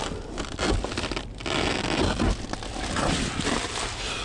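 Crinkly rustling of bedding and a sleeping bag as someone shifts about inside a car, with several sharp crackles and handling knocks.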